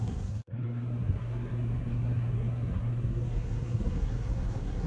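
Pontoon boat's outboard motor running steadily underway: a low, even drone over a rush of wind and water. The sound drops out for an instant about half a second in, then carries on unchanged.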